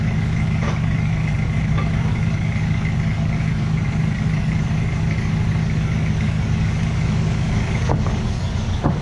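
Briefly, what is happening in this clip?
Modified Toyota Hilux's 3.0 turbo-diesel engine idling steadily.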